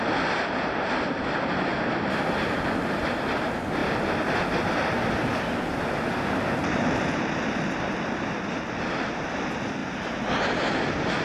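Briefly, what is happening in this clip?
Mount Yasur's Strombolian eruption.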